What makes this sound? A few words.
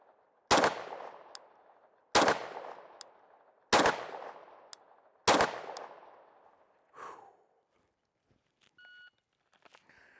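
pistol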